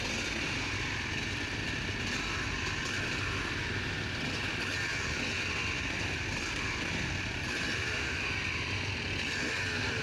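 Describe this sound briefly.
Several motocross bike engines idling together on a start line, with throttles blipped into short revs that fall away now and then.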